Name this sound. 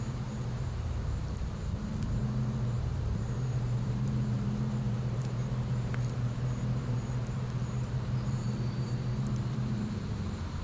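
fire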